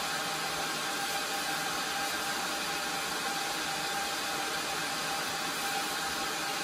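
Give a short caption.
Cooling fans of a rack of network switches and servers, including a Cisco UCS 6296UP fabric interconnect and HP ProLiant DL380p Gen8 servers, running steadily: an even rushing hum with a steady whine.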